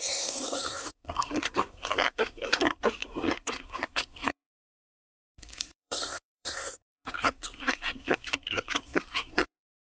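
Close-miked eating of spicy malatang noodles. A short slurp as the noodles go in, then rapid crunchy chewing with many quick crunches. The chewing stops for about a second midway, then a few short slurps and a second run of chewing follow.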